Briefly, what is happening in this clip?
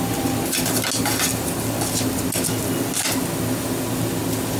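Wooden chopsticks clicking lightly against a nonstick frying pan and the pancake as small pancake pieces are placed and nudged.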